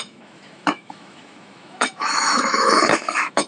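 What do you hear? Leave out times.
Ceramic coffee cup and saucer, with a metal teaspoon on the saucer, clinking against each other and the marble tabletop as they are handled and set down.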